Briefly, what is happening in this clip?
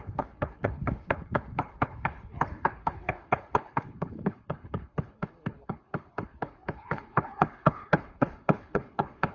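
Knife chopping raw meat on a wooden cutting board.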